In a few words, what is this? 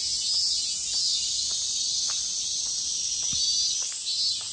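cicada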